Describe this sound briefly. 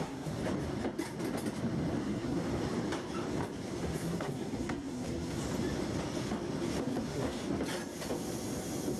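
InterCity 125 (HST) train running over the rails, heard from the coach: a steady rumble of wheels on track with irregular sharp clicks from the rail joints.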